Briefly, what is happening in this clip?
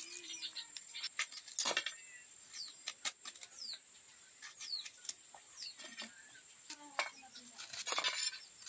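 Knife slicing pointed gourd: irregular sharp cuts.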